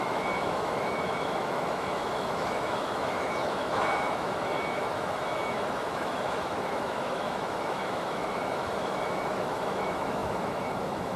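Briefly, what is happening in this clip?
Tobu 8000-series electric train cars rolling past on the rails: a steady wheel-on-rail rumble and hiss with a faint on-off high tone. The 8160F set is out of service with a fault and is being moved dead, coupled to an 800-series set, for scrapping.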